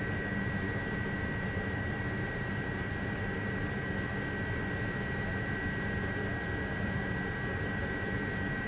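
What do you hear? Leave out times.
Alouette III (IAR-316B) helicopter in flight, heard inside the cockpit. A steady high turbine whine from its Turboméca Artouste turboshaft sits over a constant low rumble from the rotor and drivetrain.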